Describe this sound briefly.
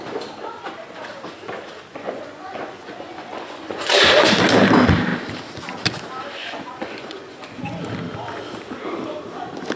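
Scattered knocks and taps of shrink-wrapped trading card boxes being handled and set down on a fabric mat.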